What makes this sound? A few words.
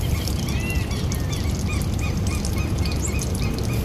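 bird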